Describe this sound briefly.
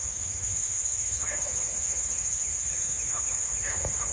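Steady, high-pitched, unbroken chorus of insects, with faint scattered sounds beneath it.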